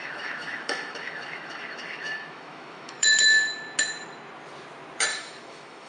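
A metal spoon stirs melted gelatin in a small porcelain bowl, scraping and ticking lightly against the china. Then come three ringing clinks of the spoon against the bowl's rim, the last as it is laid across the edge.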